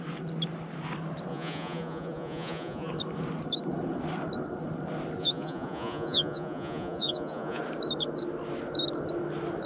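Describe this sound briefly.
Spinning reel's handle squeaking as it is turned during a slow retrieve.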